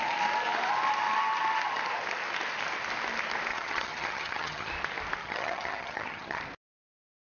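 Audience applauding, cut off suddenly near the end.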